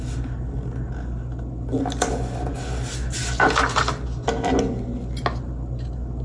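A paper planner page being handled and rustling, with a few sharp snaps and clicks as it is pulled off the planner's plastic binding discs, over a steady low hum.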